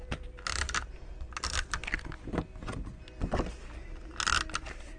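Adhesive tape runner rolled across the back of embossed cardstock in several short, scratchy strokes, with the card handled between them.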